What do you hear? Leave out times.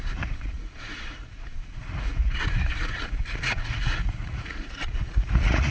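Snowboard sliding and carving down a snow slope, the edge scraping snow with scattered short crunches, over rough wind buffeting on the GoPro's microphone.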